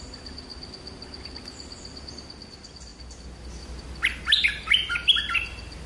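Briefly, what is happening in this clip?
Small songbirds calling: scattered short, high chirps over a steady, thin, high-pitched tone.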